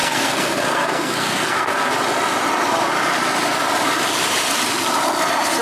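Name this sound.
motorcycle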